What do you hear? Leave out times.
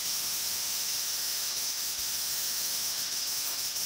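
Small single-cylinder GX160-type stationary engine, converted to full CDI ignition, running steadily and loudly.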